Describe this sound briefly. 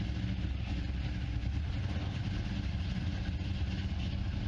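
1965 Mercury Comet's engine, not the stock 289 cubic-inch motor, idling loudly and steadily.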